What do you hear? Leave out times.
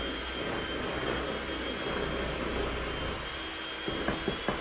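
Electric hand mixer running steadily with a thin high whine, beating creamed shortening, butter and sugar for cookie dough in a steel bowl.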